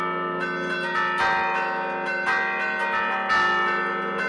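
A set of church bells played from a wooden bell keyboard: the levers pull the clappers against the hanging bells in quick succession, playing a tune of overlapping, ringing tones. The heavier strokes come about once a second.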